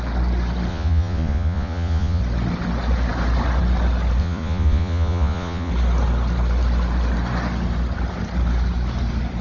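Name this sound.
outboard motor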